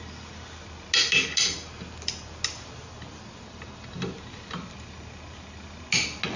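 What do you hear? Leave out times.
Torque wrench tightening the clutch pressure-plate bolts on a Honda Civic flywheel to 19 foot-pounds: irregular sharp metallic clicks and clinks, several in quick pairs.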